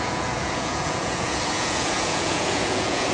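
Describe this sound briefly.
A city bus driving past on a wet road: its engine and tyre hiss swell and hold.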